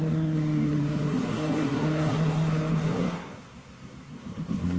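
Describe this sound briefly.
Land Rover Discovery's V8 engine with a tuned camshaft revving hard as it forces through deep mud, in three long pushes. The revs drop back between pushes, with one short blip of the throttle in the quieter middle stretch.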